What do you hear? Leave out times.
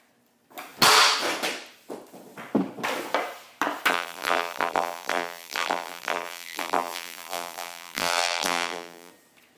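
Hockey stick blade clacking on a shooting pad and on pucks in runs of rapid taps as pucks are stickhandled. A few loud cracks of pucks being shot break up the taps.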